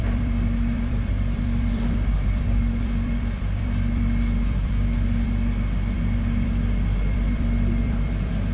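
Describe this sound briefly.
Steady running noise heard inside the carriage of an electric airport train moving at speed: a deep rumble with an evenly pulsing hum and a faint, steady high whine.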